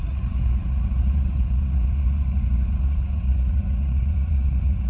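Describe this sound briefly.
Motorcycle engine running while riding on a dirt road, under a steady, heavy low rumble.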